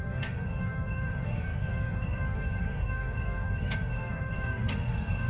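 Railroad grade-crossing warning bell starting to ring as the crossing signals activate for an approaching freight train, a steady ringing over a low rumble, with a few sharp clicks.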